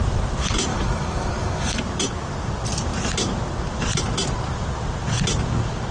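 A kitchen knife cutting notches around peeled potatoes threaded on a metal skewer, the blade clicking against the skewer and the wooden cutting board about eight times at uneven intervals, with a louder knock near the end.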